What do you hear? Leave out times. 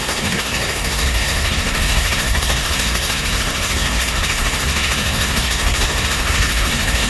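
Brass steam-locomotive cylinder block running on compressed air, with a steady hiss of exhausting air over low mechanical running noise.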